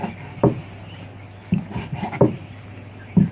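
Large kitchen knife chopping grilled meat on a thick wooden chopping block: about five dull knocks of the blade striking the wood, irregularly spaced, the loudest just past the middle.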